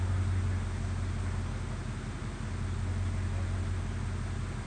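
2011 Ford Mustang GT's 5.0-litre V8 idling steadily through a Gibson performance exhaust, a deep, even low rumble.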